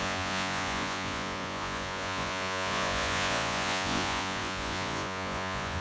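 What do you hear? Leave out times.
Small sea waves breaking and washing over a flat rock shelf.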